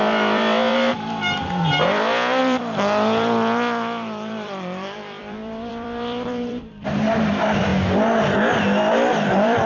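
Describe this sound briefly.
BMW E30 M3 rally cars' four-cylinder engines revving hard through corners, the pitch dipping on lifts and gear changes and climbing again, several cars in turn. Tyres squeal at times.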